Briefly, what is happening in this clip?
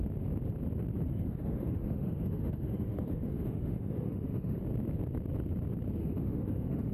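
Jeep Wrangler Rubicon driving on a gravel road: a steady rumble of tyres on gravel with wind on the microphone.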